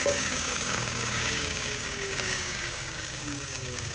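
A low steady engine-like hum with a faint tone that slowly falls in pitch, over a light hiss. There is a single sharp click just after the start.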